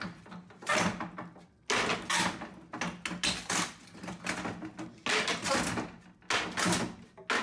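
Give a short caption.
Old wooden plank wall boards being ripped off the studs by hand: repeated, irregular cracks and clattering knocks as the planks break loose and drop onto a pile of boards.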